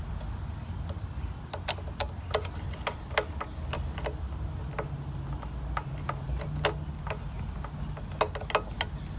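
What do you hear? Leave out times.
Small metallic clicks and scrapes of a screwdriver turning in the screws that hold a new primer bulb's retaining plate to the carburettor of a Honda GX31 engine, scattered irregularly over a steady low hum.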